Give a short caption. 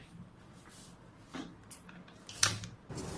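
A plastic flour packet rustling and crinkling as flour is tipped into a plastic measuring cup over a stainless steel bowl, with a few sharp clicks and taps.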